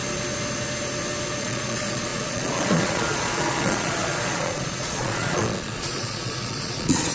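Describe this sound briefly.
1996 Hurco BMC 4020 vertical machining center running under power, with a steady high machine whine.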